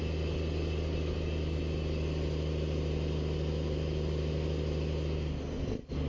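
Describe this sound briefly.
Snowplow truck's engine running under way at a steady pace: a loud, even drone.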